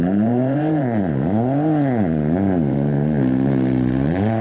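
Ford Fiesta rally car's engine at full racing revs on a gravel stage. The revs climb and fall back sharply about three times, hold high for a second or so, and drop near the end.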